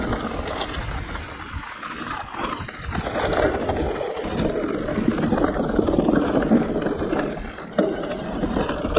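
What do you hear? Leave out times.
Giant Reign E+ electric mountain bike riding along a dirt trail: tyres rolling over dirt and grass, with frequent knocks and rattles from the bike over bumps and a low rumble of wind noise.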